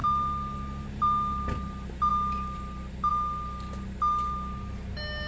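Car warning chime: a single steady tone beeping about once a second, six times, then near the end changing to a quicker, multi-note chime. Under it, the low steady hum of the Audi S5's 3.0 TFSI V6 idling just after starting.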